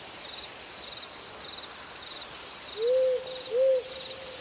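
Two soft owl hoots about three seconds in, over a faint background of cricket chirps repeating about twice a second.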